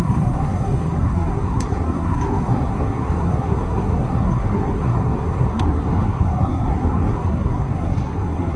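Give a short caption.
Car driving on a tarred road, heard from inside the cabin: steady engine and tyre noise.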